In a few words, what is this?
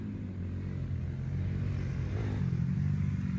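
dirt bike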